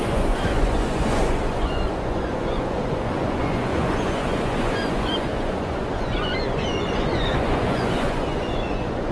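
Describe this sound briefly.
Ocean surf.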